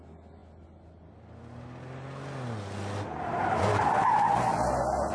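A car driving past: a swelling rush of engine and tyre noise that builds, peaks about four seconds in, then fades, with the engine's pitch dropping shortly before the loudest point.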